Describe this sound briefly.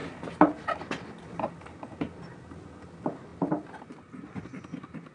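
A series of irregular light clicks and taps.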